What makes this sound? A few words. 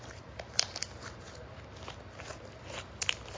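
slime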